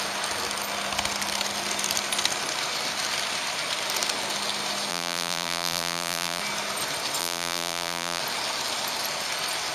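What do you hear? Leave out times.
Märklin HO-scale model train running along the layout's track: a steady rolling rattle of wheels on rail with scattered clicks and a faint hum that comes and goes.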